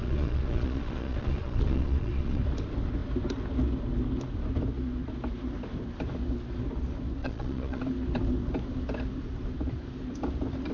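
Bicycle riding over a dirt trail: a steady low rumble of wind and tyres, with scattered clicks and rattles from a bike chain that sounds terrible.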